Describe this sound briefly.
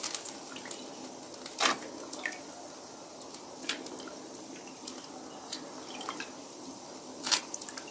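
Water bubbling at the boil in a large aluminium wok as sliced carrots are dropped in by hand, with sharp plops and splashes.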